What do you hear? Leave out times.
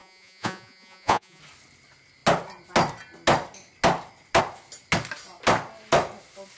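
A cleaver chopping through crispy roast pork onto a thick wooden chopping block.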